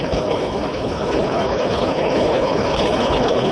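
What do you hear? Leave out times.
Motorcycle being ridden at a steady pace, its engine drone blended with wind and road noise, with no distinct changes.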